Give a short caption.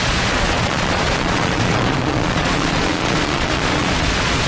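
Loud, steady, distorted noise like heavy static, picked up by an RC airplane's onboard fuselage camera microphone, with a faint low hum coming and going.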